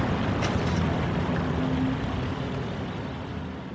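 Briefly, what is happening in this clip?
City street traffic at an intersection.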